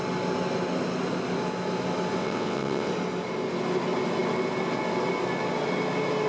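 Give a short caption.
Ploeger AR-4BX self-propelled four-row potato harvester at work, its engine and conveyors running as a steady machine drone with whining tones through it.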